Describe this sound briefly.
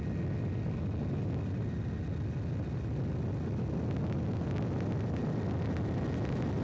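Aircraft engine noise heard on board.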